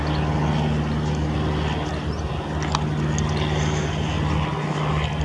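Cessna 152's four-cylinder piston engine and propeller droning steadily in flight, a low even hum. A brief click about three seconds in.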